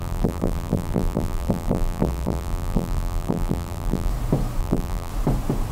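Marker writing on a whiteboard: faint, irregular taps and short strokes, a few a second, as letters and symbols are written.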